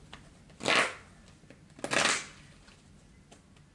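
Tarot cards being shuffled by hand: two short rustling bursts about a second apart, with a few light clicks of cards between.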